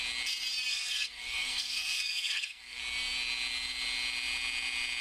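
Dremel rotary tool with a grinding stone, running at about half speed, chamfering the edge of a metal wind chime tube. There is gritty grinding in the first half, broken twice by short gaps as the tube is eased off the stone. Then comes the tool's high-pitched whine alone, running free once the tube is lifted away.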